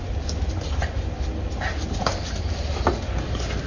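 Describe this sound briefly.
A Shih Tzu puppy and a kitten play-fighting on a hard floor: irregular clicks and scuffles of paws and claws on the boards.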